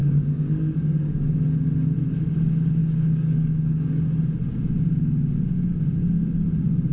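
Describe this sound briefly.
Porsche 997 GT3 3.8's flat-six engine heard from inside the cabin, accelerating out of a corner.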